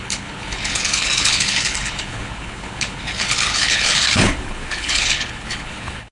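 Hand rubbing and sliding over a wooden tabletop while handling small lead airgun pellets, a scraping, rustling handling noise with one sharp knock about four seconds in. The sound cuts out briefly near the end.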